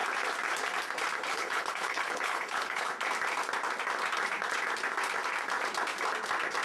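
Applause from a small crowd, many hands clapping together at a steady level.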